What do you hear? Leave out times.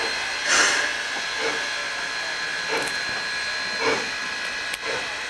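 Steam locomotive starting away slowly, its exhaust chuffing in widely spaced beats over a steady hiss of steam. The first two beats are the strongest.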